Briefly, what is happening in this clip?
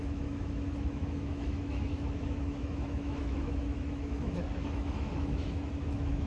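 Passenger train in motion heard from inside the carriage.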